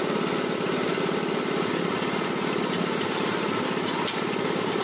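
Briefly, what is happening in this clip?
Small engine of a well-drilling machine running steadily at an even speed.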